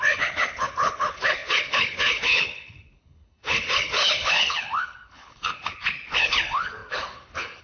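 Rose-ringed parakeet chattering in quick strings of short rising-and-falling chirps. It pauses briefly about three seconds in, then chatters again with a few longer gliding calls.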